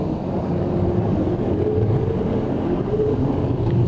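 Spot-free rinse water from a Ryko SoftGloss Maxx automatic car wash beating on the car, heard from inside the cabin as a loud, steady rush with a wavering low hum under it.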